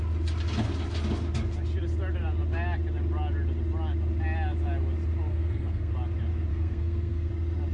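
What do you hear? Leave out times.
Kobelco excavator's diesel engine running steadily under load with a constant hydraulic pump whine, heard from inside the cab. Loose rock and dirt clatter in two bursts as the bucket scoops and dumps into a dump truck bed.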